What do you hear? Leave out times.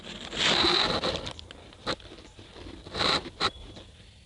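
Slime being pinched and stretched between fingers: sticky crackling and clicking.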